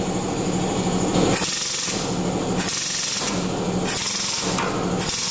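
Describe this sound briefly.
Steady mechanical hum.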